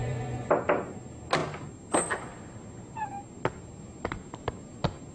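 A few knocks on a wooden door, a short creak as the door swings open, then a series of light, sharp footsteps crossing the floor.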